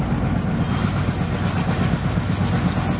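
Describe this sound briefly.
Two coupled WDM-3D diesel-electric locomotives, ALCo-engined, passing at speed at the head of a passenger train.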